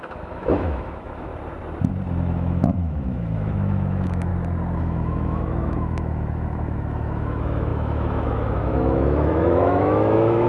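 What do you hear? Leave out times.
Suzuki GSX-R750 K3 inline-four motorcycle engine pulling away.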